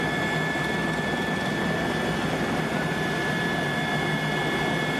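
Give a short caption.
Cabin noise of a 2001 Eurocopter EC120 Colibri helicopter in cruise: its single Turbomeca Arrius 2F turboshaft engine and rotors give a loud, steady rushing drone with several steady high whines over it.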